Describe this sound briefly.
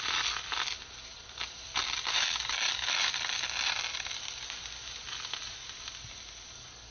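Butter sizzling with many small pops as a stick of butter is rubbed across a hot electric griddle set to about 350 degrees.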